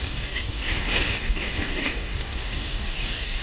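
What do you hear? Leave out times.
Snowboard sliding on packed snow: a steady scraping hiss from the board's edges that swells several times as it turns, over a low wind rumble on the microphone.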